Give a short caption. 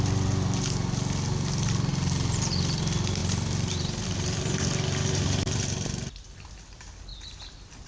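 Engine of grounds-maintenance machinery running steadily with a low drone.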